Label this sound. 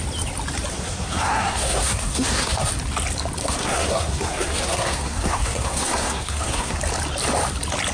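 lake water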